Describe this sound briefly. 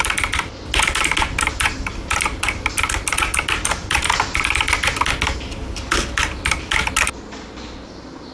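Typing on a computer keyboard.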